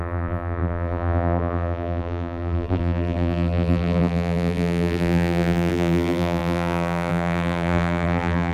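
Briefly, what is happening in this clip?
Firefighting sky crane helicopter (Sikorsky S-64 type) hovering low over the river to draw water through its snorkel: a steady, loud, low rotor and turbine drone.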